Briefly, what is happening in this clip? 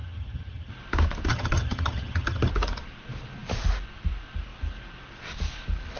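Typing on a computer keyboard in several bursts of rapid key clicks with short pauses between, each stroke carrying a dull thud.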